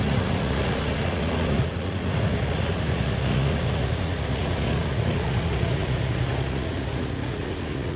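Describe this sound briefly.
Engine of a Vermeer PTX44 ride-on utility tractor running steadily under load.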